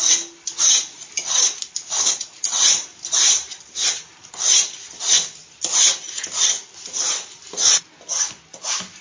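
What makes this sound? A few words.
vegetable peeler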